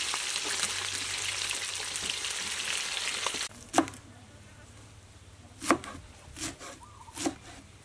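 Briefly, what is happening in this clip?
Food sizzling loudly as it fries in a pan and is stirred with a spatula, a steady hiss over most of the stretch.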